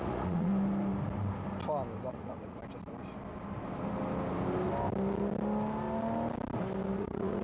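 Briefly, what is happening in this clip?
Porsche 911 GT3 RS (991.2) naturally aspirated flat-six heard from inside the cabin while driving hard.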